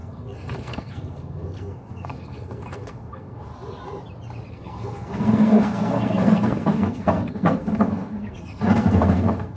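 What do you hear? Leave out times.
Quail flapping and scuffling in the straw close to the microphone, in two loud noisy bursts.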